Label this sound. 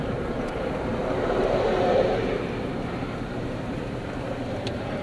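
car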